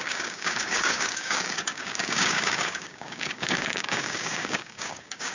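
Clear plastic bags wrapped around plastic model-kit parts crinkling and crackling as they are handled, with a sharper crinkle a little after the middle. It stops shortly before the end.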